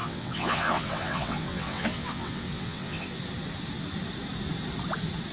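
Water splashing as monkeys wrestle and swim in a pond, with a loud splash about a second in and another near the end, over a steady background of moving water.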